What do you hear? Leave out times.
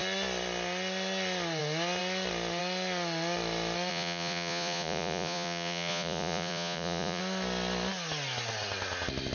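Husqvarna 572XP chainsaw fitted with Oregon RD ripping chain, making a freehand rip cut along the grain of a log.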